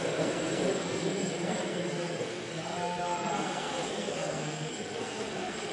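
Indoor RC model planes' electric motors and propellers buzzing, the buzz swelling and dropping as the throttle changes, with echo from the gym. A brief higher whine comes about two and a half seconds in.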